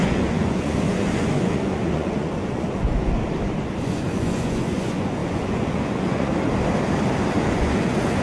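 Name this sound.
ocean waves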